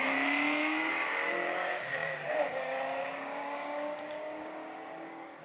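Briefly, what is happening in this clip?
Drag-race run heard from inside a Honda Accord Sport 2.0T.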